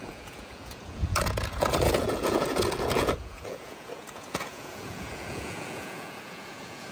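A die-cast toy car clattering and scraping against the inside of a plastic tub for about two seconds, with one more sharp click a moment later, over faint wind and surf.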